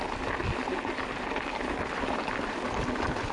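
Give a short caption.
Mountain bike riding on a dirt trail, heard through an action camera: wind buffeting the microphone in a steady uneven rumble, with scattered small clicks and crackles from the tyres and bike on the trail.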